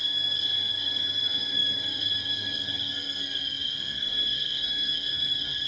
In the woods, Cicada sounds
Zoom H2n MS+XY